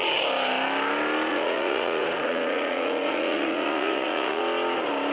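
A car engine accelerating hard under load, its pitch climbing and then dropping back twice, at about two and four and a half seconds in, as it shifts up through the gears.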